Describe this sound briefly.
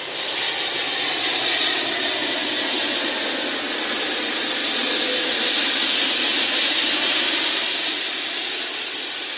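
Jet engine noise of an Airbus A380 on landing approach, its four Rolls-Royce Trent 900 engines making a steady rushing roar with a faint whine slowly falling in pitch.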